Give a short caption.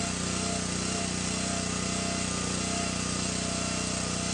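Gas engine of a Gravely 22-ton log splitter running steadily, driving the hydraulic ram through a big ash round in vertical mode.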